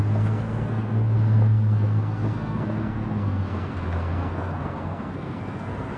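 Road traffic: a car engine running with a steady low hum, loudest in the first half, over the tyre and road noise of cars driving past.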